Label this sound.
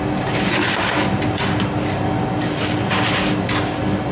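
breadcrumb coating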